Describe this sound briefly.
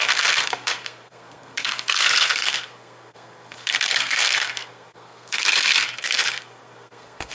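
Small board game pieces being dropped and set into the compartments of a black plastic insert tray.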